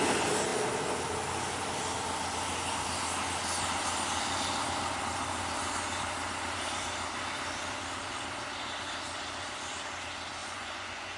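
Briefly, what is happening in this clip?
A pair of FSE BB-series diesel locomotives running toward and past, with the engine sound growing steadily louder as they approach.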